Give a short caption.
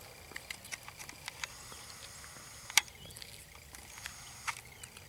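Scattered light taps and clicks of footsteps on asphalt, from a walking person and a small puppy's paws.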